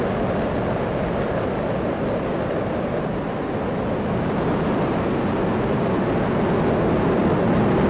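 Space shuttle Discovery's two solid rocket boosters and three liquid-fuel main engines firing during ascent: a steady, continuous rumble of rocket exhaust that grows slightly louder in the second half.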